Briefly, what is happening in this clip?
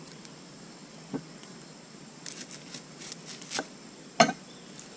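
Knife cutting an onion on a wooden cutting board: scattered knocks and clicks.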